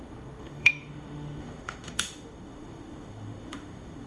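A long-neck utility lighter being clicked to light candles in glass jars: about four sharp clicks, the first and loudest with a brief ring.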